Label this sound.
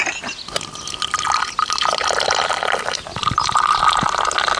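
pouring tea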